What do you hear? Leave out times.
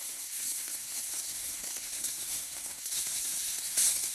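Panda Killer Bee firework fountain burning, a steady hiss as it sprays sparks, broken by a few sharp pops.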